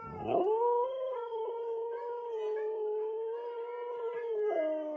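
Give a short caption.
Siberian husky howling.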